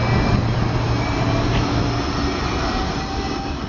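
Flexity tram passing on its electric drive: a low hum that stops about halfway through, with faint whining tones above it, the sound fading as the tram moves away.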